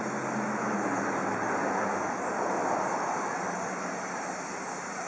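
Steady dense din from a huge flock of birds calling as it swirls overhead, mixed with a low traffic hum.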